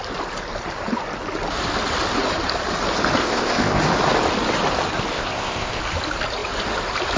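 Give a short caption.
Small sea waves washing in over shoreline rocks and splashing between them.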